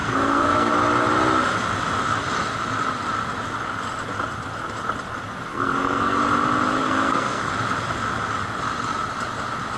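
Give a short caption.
Jawa 250/353 motorcycle's single-cylinder two-stroke engine, heard from the rider's helmet while riding.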